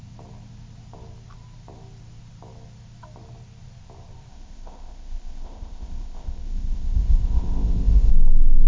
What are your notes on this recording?
Windy day. Three flagpoles at monument. Drone of a single pole captured with geophone.